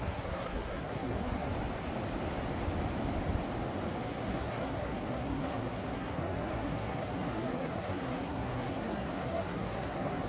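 River water rushing steadily over shallow rapids.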